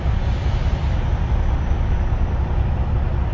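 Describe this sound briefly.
Heavy diesel truck engine running steadily at low revs.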